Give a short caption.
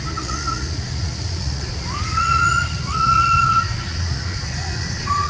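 Young long-tailed macaque crying for its lost mother.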